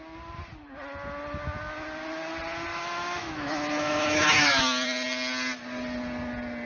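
Motor vehicle driving, its engine note climbing slowly and then stepping down twice as it shifts up. A louder rush of passing traffic peaks about halfway through.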